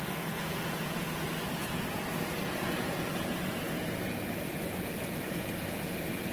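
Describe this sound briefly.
A 2017 Gree 10,000 BTU window air conditioner running in cooling mode: a steady fan and compressor hum.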